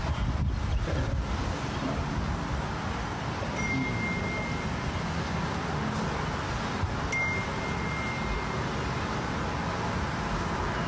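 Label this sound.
background noise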